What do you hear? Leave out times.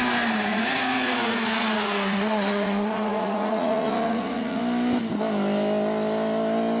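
Race car engines on a hillclimb: several cars in turn pull hard out of hairpins and brake back down for the next, revs climbing and dropping sharply through quick gear changes.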